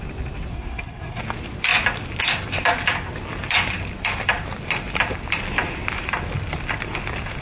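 Metal clinks from a chain-link gate's latch and chain as the gate is unlatched and swung open, a handful of sharp knocks. Then footsteps about twice a second, growing fainter as the walker moves away.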